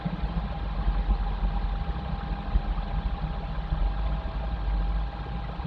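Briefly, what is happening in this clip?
Steady low rumble and hiss with a faint, constant hum: outdoor background noise picked up by a nest-box webcam microphone.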